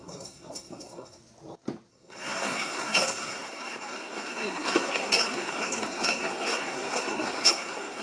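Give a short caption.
Peugeot Frères hand-crank box coffee grinder grinding whole coffee beans.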